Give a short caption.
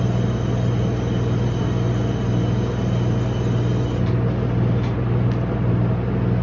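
Steady hum of a rolled-ice-cream cold plate's refrigeration unit running.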